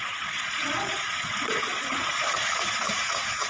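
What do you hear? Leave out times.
Chili sauce sizzling and bubbling in a hot wok as water is poured in, while a metal spatula stirs it, scraping and tapping against the wok.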